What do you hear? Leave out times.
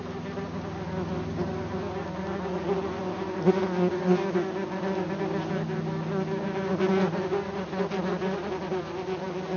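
Wasps buzzing close by, several wing hums overlapping and wavering in pitch.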